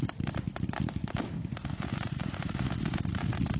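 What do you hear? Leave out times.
Fireworks firing: a dense barrage of rapid shots and crackle.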